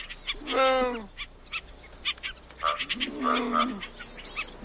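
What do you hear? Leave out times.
Animal calls.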